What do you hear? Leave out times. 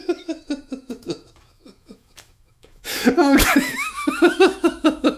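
A man laughing.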